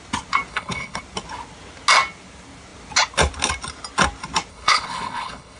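Scattered clicks and metal knocks from handling a Powerfist bench-mounted chainsaw chain grinder with its motor off: the grinder head and chain clamp being moved and set in a dry run to bring the stone to the tooth. The loudest knocks come about one and a half seconds in and about four and a half seconds in, the second with a short ring.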